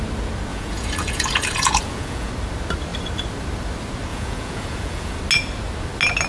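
Wine poured from a bottle into a stemmed wine glass, a short gurgling pour whose pitch rises as the glass fills, about half a second in. Two sharp, ringing glass clinks follow a few seconds later.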